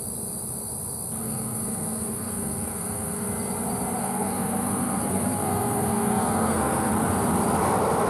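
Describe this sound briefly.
A steady, high-pitched chorus of crickets trilling.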